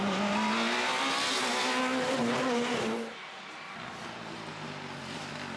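Rally car engine revving hard close by, its pitch climbing and then wavering, for about three and a half seconds; then it cuts abruptly to a second rally car heard farther off, its engine running steadily as it drives along the stage.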